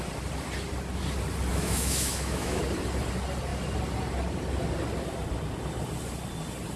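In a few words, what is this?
rumble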